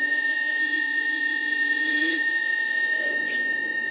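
A man's voice holding one long chanted note over a mosque loudspeaker system for about two and a half seconds, wavering slightly and turning upward at its end, as the blessing on the Prophet is drawn out. A thin, steady high whine runs underneath throughout.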